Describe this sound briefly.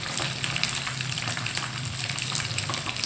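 Pieces of salem fish (mackerel) frying in hot oil in a wok.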